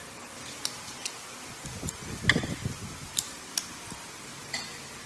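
Metal fork and spoon clicking and scraping against a plate, a sharp tap every second or so. About two seconds in there is a louder, muffled low sound lasting about a second.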